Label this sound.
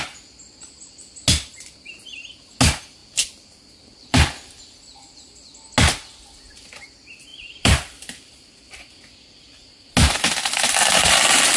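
machete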